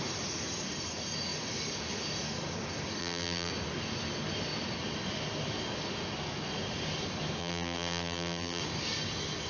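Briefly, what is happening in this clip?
A long train of railroad tank cars rolling steadily around a curve, the wheels rumbling on the rails. High-pitched flange squeal from the wheels on the curved track comes and goes throughout.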